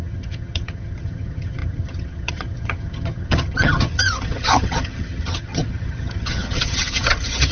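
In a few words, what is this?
keys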